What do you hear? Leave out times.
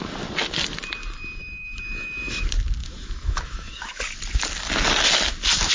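A perch is hauled up through an ice-fishing hole and landed on the ice.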